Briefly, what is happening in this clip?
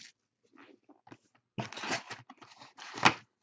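Packaging of a trading-card box being torn open and crinkled by hand: irregular crackles and rips.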